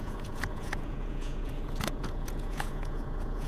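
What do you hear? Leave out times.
Mercedes-Benz Citaro city bus's rear-mounted engine idling steadily with the bus stationary.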